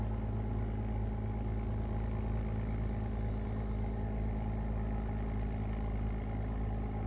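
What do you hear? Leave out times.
A tugboat's diesel engine running steadily under heavy throttle while working to free a grounded barge, a deep, even engine note.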